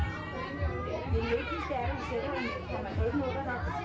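A crowd of children's voices chattering and calling over one another.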